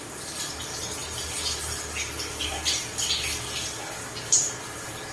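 Water from a handheld shower sprayer splashing on hair and into a salon shampoo basin as the hair is rinsed, uneven as the hands work through it, with one brief sharp sound about four and a half seconds in.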